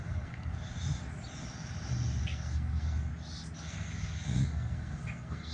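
A hand rubbing and massaging a beagle's head and ear fur, soft rubbing strokes coming about once a second.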